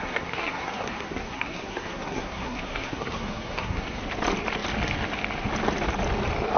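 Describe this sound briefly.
Specialized Turbo Levo electric mountain bike rolling along a dirt and gravel trail: tyres crunching and the bike rattling over bumps, with wind rushing over the microphone.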